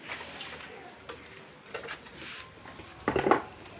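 Metal tools and parts clinking and knocking as they are handled, with a louder clatter a little past three seconds in.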